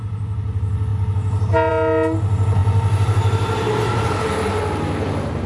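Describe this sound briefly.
WDP4D diesel locomotive's EMD two-stroke V16 engine throbbing steadily as it approaches, growing louder.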